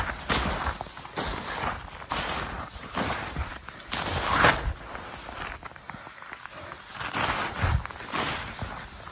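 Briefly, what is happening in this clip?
Footsteps trudging through deep snow, a steady walking pace of crunching, swishing steps.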